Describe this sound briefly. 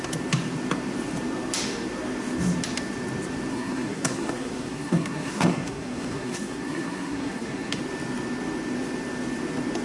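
Scattered plastic knocks and clicks as the upper cover of a car's air-filter housing is handled and fitted.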